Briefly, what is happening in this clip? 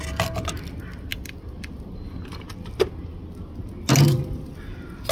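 Metal tongs clacking against a steel sauce pot: about a dozen sharp, irregular clacks, some with a short metallic ring.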